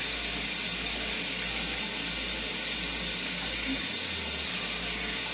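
Shower water running in a steady rush.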